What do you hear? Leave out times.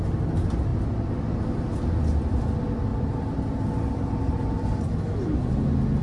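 City route bus under way, its engine and road rumble heard from inside the passenger cabin.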